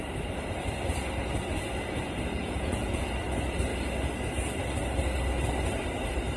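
Argo Jati express train's passenger coaches rolling past, a steady noise of steel wheels running on the rails.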